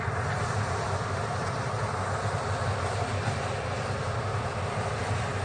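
Tornado winds rushing past a phone microphone: a loud, steady, dense noise with wind buffeting on the mic.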